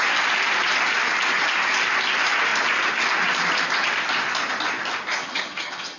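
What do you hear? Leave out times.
Audience applauding.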